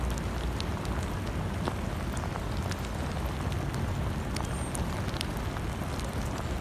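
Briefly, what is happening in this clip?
Steady rain falling.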